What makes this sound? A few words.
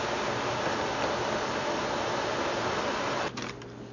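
stovetop cooking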